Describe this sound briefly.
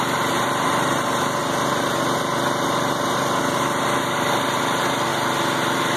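Small engine of a homemade water-well drilling rig running steadily, powering the rig's hydraulics while it drills.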